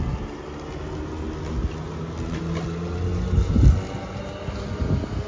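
Walk-behind lawn mower running steadily as it is pushed across grass, a constant hum with a steady whine. A loud low buffeting thump about three and a half seconds in.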